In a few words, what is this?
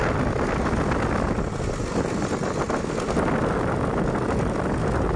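vehicle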